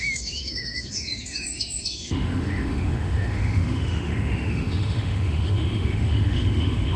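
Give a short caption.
Dawn chorus: many songbirds singing at once, with quick overlapping chirps and phrases.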